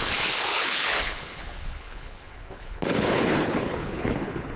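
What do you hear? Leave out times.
Aerial firework shot.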